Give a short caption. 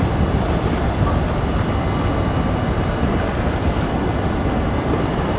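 Steady low rumble of a tugboat's diesel engine working as it pushes against a ship's hull.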